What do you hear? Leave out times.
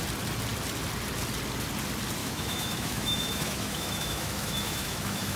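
Fountain water splashing steadily into a stone pool, a continuous rain-like patter with no let-up.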